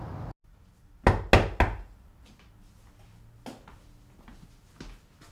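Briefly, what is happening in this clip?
Three quick knocks on a front door, heard from inside the room. A few faint taps and clicks follow.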